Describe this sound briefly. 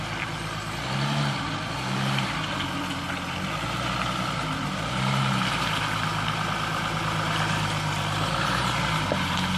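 Jeep Grand Cherokee CRD's V6 turbo-diesel running at low revs as it crawls off-road, the revs rising briefly several times under throttle.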